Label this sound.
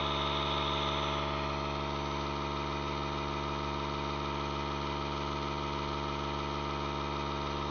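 air compressor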